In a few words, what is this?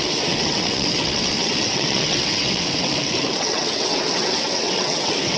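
freight train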